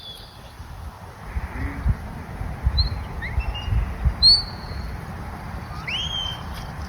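A sheepdog handler's whistle commands to a working border collie: several short whistles that sweep up and then hold steady, the last two alike and about a second and a half apart. A low rumble runs underneath.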